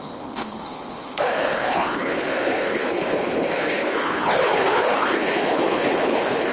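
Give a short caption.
Butane torch lighter.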